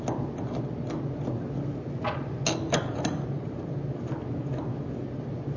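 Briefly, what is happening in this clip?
Scattered light metallic clicks and clinks, in small clusters, of steel bolts being handled and threaded by hand into the metal body of a gas solenoid valve.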